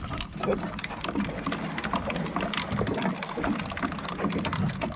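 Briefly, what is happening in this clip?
Water slapping and spattering against the side of the boat, a dense patter of small splashes and ticks with a low rumble beneath.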